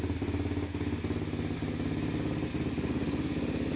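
Suzuki QuadSport LT-Z400 ATV's single-cylinder four-stroke engine idling steadily, with an even, fast beat of firing pulses.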